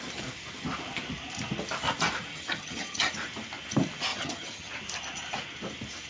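Two puppies play-fighting on carpet: irregular scuffles and knocks of paws and bodies, mixed with short dog sounds, louder bursts about one and a half, two and a half and three and a half seconds in.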